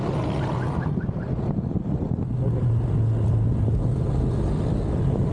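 Honda ADV150 scooter's single-cylinder engine running steadily while riding on the road, with wind rushing over the microphone.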